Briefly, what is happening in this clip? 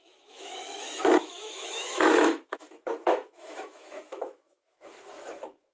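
Cordless drill-driver driving screws into laminated chipboard in short bursts.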